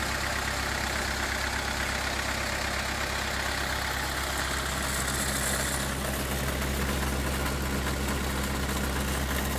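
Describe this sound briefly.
Caterpillar/Perkins 3054C four-cylinder diesel engine being cold-started after long standing: a short burst of cranking that does not catch.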